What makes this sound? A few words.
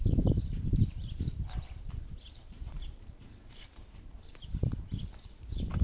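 wind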